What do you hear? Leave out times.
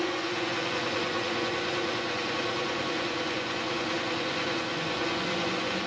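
Chrysler 300's engine starting.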